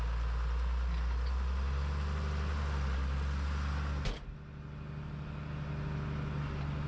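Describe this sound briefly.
Old farm tractor's engine running steadily while pulling a plough.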